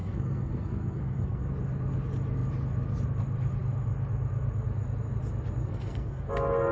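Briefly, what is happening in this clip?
A low steady rumble.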